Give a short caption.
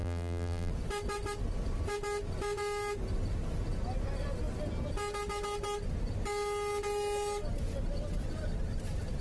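Steady rumble of engine and tyre noise from a vehicle driving on a highway, heard from inside the vehicle.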